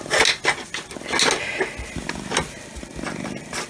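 A cat's claws and paws clicking and tapping on a hard desktop as it walks and turns. Two sharper clicks come about half a second and one and a half seconds in, with a few fainter ticks after.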